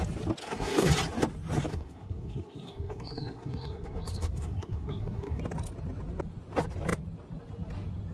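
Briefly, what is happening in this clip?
Cardboard packaging being handled as a toy ambulance is taken out of its box and cardboard insert.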